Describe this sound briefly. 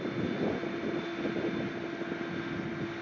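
Tractor engine running at a steady speed, an even droning hum with a constant whine.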